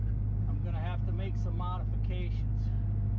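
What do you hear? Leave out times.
Bobcat E42 mini excavator's diesel engine running under load with its hydraulics working as the bucket digs dirt. It is a steady low drone inside the cab.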